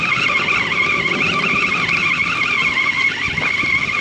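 Spinning reel cranked steadily to reel in a fish after a bite, its gears giving a high, wavering whine.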